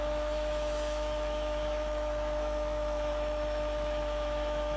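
Steady hiss with a constant hum at several pitches, unchanging throughout.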